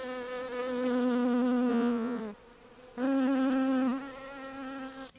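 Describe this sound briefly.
A bee buzzing in flight, a steady hum with a low buzzing pitch.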